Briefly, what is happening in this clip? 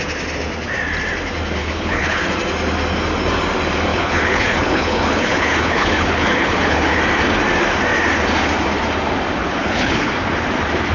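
Diesel trains running at low speed.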